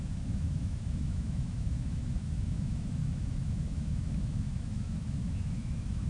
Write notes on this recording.
Skokholm Island Bird Observatory ... storm petrels ... quiet calls and purrings ... lots of space between the calls ... open lavaliers clipped to sandwich box on top of a bag ... clear calm evening ...